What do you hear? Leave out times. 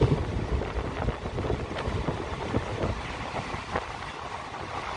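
Passenger train running at speed, heard from an open coach doorway: a steady rumble of the coaches with wind buffeting the microphone and a few sharp clicks from the wheels.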